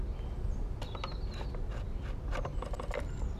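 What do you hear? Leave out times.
Outdoor ambience: a steady low wind rumble on the microphone, a few short bird chirps, and scattered light clicks from handling a petrol strimmer.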